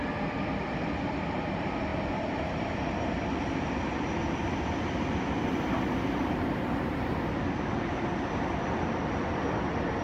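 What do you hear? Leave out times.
Interior running noise of a Nagoya subway 6050 series train with Toyo IGBT-VVVF traction equipment: a steady rumble of wheels on rail, with faint tones drifting slowly in pitch.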